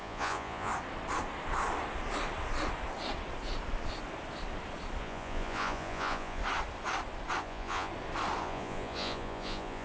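A person doing the Pilates Hundred, breathing in short, sharp puffs about three a second, in runs with a quieter pause in the middle. This is the rhythmic percussive breathing that paces the arm pumps.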